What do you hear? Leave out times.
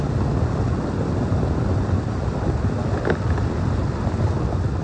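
Small boat's engine running steadily under way, with wind rushing over the microphone.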